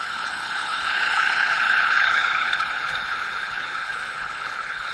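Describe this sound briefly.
Riding a bicycle along a street with motor traffic: a steady whir of wheels and road.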